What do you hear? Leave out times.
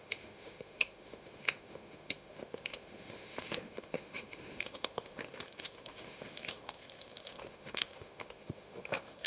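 Close-miked chewing of a soft donut topped with Oreo cookie crumbs and cream.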